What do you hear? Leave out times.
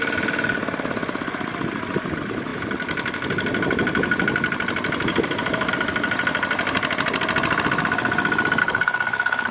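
Kubota ZT155 single-cylinder diesel engine of a two-wheel power tiller running under load as it pulls a loaded trailer through mud.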